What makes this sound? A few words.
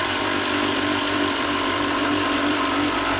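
impact driver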